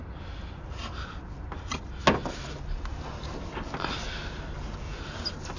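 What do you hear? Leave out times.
Scattered sharp clicks and knocks of hand work on a pickup's windshield opening, over a steady low rumble.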